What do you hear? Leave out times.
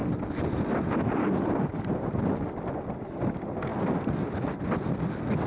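Wind gusting on the microphone of a camera riding on a moving electric scooter, a loud, uneven rumble that rises and falls.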